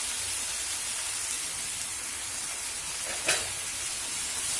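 Onion-and-spice masala sizzling steadily in hot oil in a frying pan, a little water just added to it. A single sharp knock about three and a half seconds in.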